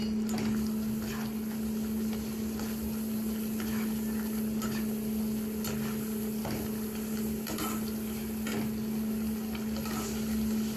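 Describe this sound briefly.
Plastic slotted spatula stirring simmering misua noodle and sardine soup in a non-stick wok, with irregular clicks and scrapes against the pan over the bubbling of the broth. A steady low hum runs underneath.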